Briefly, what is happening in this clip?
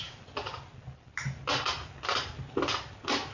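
A person chewing a mouthful of papaya salad made from rehydrated dried papaya strands.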